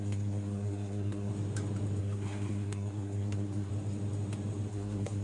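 TIG (GTAW) welding arc burning on a steel pipe joint during a repair pass on a root concavity defect: a steady electric hum under a light hiss, with a few faint scattered ticks.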